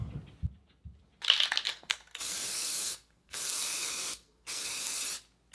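Aerosol can of hammered spray paint sprayed onto bare steel table legs in four short hissing bursts of about two-thirds of a second each, starting near the middle. A quick run of clicks comes about one and a half seconds in, and a brief low voice-like sound at the very start.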